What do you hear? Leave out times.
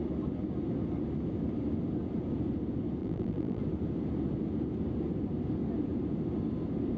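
Steady cabin noise inside a Cebu Pacific Airbus A320-200 in its climb: the low, even rush of the jet engines and airflow over the fuselage, heard from a window seat over the wing.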